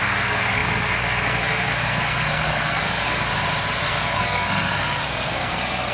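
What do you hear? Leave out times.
Diesel tractor engine running steadily under load, hauling a heavily loaded sugarcane trolley.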